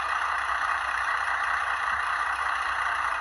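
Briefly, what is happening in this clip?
Diesel railcar engine idling steadily: the recorded sound of a JR Kiha 40 played from the speaker of a DCC sound decoder in an HO-scale model.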